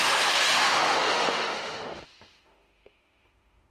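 High-power rocket motor igniting and burning with a loud rushing hiss as the rocket lifts off the pad and climbs. The sound starts abruptly, fades slightly as the rocket climbs, and cuts off a little over two seconds in at motor burnout.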